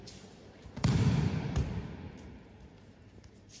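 A judoka thrown with kouchi gari hits the tatami about a second in: one loud thud of the body landing on the mat, dying away over the next second, with a smaller knock shortly after.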